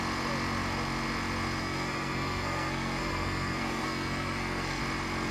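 Steady engine drone with a constant hum that does not change.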